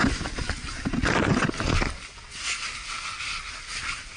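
Scraping and rustling handling noise as the camera moves against the wet logs of a cave entrance shaft. Two loud bursts come in the first two seconds, then it goes quieter.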